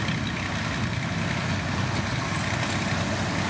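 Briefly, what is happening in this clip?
Diesel engines of heavy road-building machines, a motor grader and road rollers, running steadily.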